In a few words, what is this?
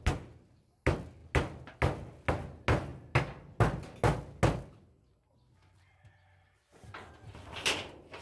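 hammer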